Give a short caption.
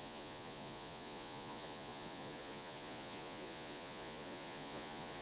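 Shallow rocky mountain stream rushing steadily over stones, a constant hiss of running water.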